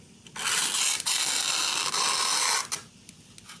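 The edge of a Civivi Spiny Dogfish folding knife slicing through a sheet of thin printed paper: a steady papery rasp lasting about two and a half seconds, starting about half a second in. It is a paper-slicing test of the blade's sharpness.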